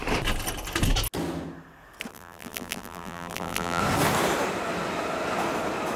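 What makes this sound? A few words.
backpack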